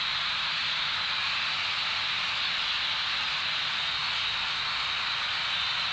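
A steady, even hiss that holds the same level throughout, strongest in the upper-middle range.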